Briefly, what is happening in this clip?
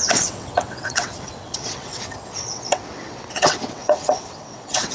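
Thin stainless knife carving a very hard, knotty piece of dry blackthorn: irregular sharp clicks and short scrapes as the blade bites and shaves the tough wood.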